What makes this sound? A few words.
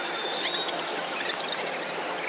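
outdoor ambience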